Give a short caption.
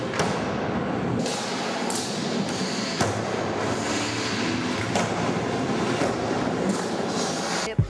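Skateboard wheels rolling over ramp surfaces, with the clack of boards hitting and landing.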